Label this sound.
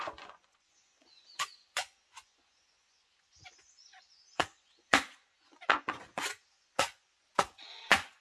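wood strikes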